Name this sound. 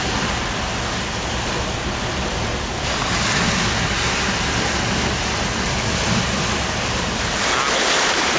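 wind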